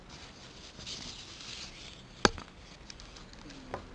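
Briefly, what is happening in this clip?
Camera lens cap and neck strap being handled.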